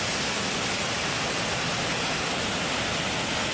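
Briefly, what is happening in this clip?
Mountain waterfall in full flow, pouring down a narrow rock gorge: a steady, loud rush of falling water that never lets up.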